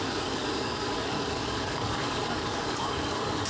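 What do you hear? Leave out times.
Prawn karahi sizzling in a large wok over a gas burner, a steady rushing noise.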